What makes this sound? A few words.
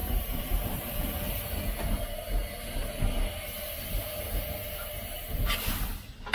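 steam locomotive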